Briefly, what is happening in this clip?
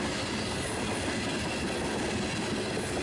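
Norfolk Southern coal cars rolling past close by: a steady, loud rush of steel wheels running on the rails.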